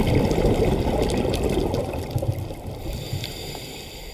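Water rushing and splashing, loudest at the start and fading away gradually.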